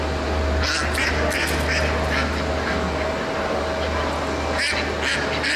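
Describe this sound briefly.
Ducks quacking.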